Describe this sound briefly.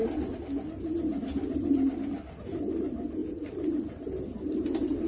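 Iranian pigeons cooing: a dense, unbroken run of overlapping low coos from several birds in a loft.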